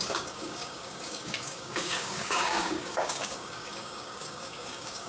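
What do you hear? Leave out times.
Wooden spoon stirring a thick, wet vegetable stew in a pan: faint, irregular squelching scrapes and soft knocks against the pan.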